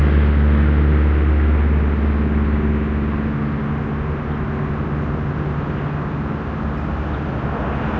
AEROProp low flying airplane 02 tk SASSMKH8020
A small aircraft flies over my apartment in the night.
Microphones: Sennheiser MKH 8020 in SASS
Recorder: Zaxcom Maaxx
airplane, fly-by, urban